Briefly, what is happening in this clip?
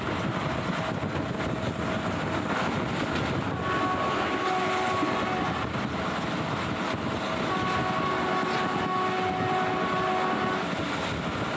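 Passenger train running along the track, heard from onboard the coach: a steady loud running noise.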